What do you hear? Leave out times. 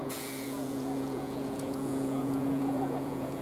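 A steady, low mechanical hum with people talking around it on a station platform beside a standing steam locomotive.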